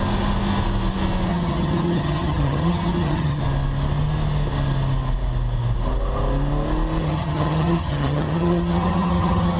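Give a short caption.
Lotus Elise S1 Sport 135's Rover K-series four-cylinder engine, heard from inside the cabin, revving up and down over and over as the throttle is worked to hold the car in a drift.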